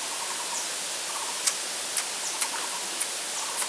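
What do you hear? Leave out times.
Steady rushing of running water.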